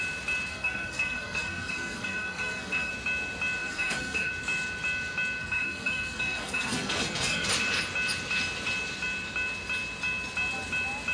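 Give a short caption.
Loaded tank cars of a freight train rolling past, wheels clicking over the rail joints in a steady rhythm, with a steady high squeal from the wheels.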